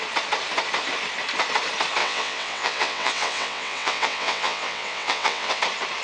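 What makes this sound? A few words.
passenger train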